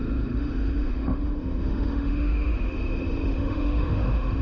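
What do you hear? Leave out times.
Honda CRF250L single-cylinder engine pulling away and riding on, its note climbing slowly as the bike gathers speed, under a heavy low wind rumble on the microphone.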